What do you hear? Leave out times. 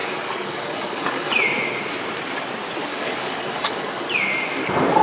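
Steady high drone of insects.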